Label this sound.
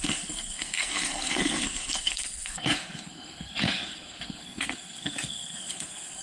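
machete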